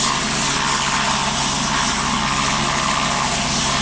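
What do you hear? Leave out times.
Agusta A109 helicopter's turbine engines and main rotor running steadily on the ground, with a high whine over a low rotor drone.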